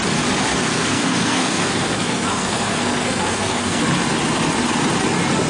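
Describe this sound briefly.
HIGHTEX 7204-370DP heavy-duty post-bed triple-feed double-needle lockstitch sewing machine stitching thick leather, running in short spurts with stops between, over a steady hiss.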